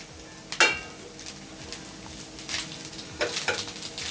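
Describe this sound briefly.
Wooden spatula stirring and tossing cooked rice in a non-stick pan.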